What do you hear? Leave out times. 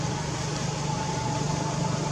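Steady outdoor background noise with a motor vehicle running.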